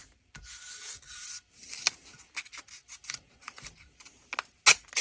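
Blue painter's masking tape being drawn off the roll and rubbed down by hand onto a shotgun's aluminum receiver: about a second of hiss soon after the start, then scattered short rubs and crackles, with a louder rasp near the end.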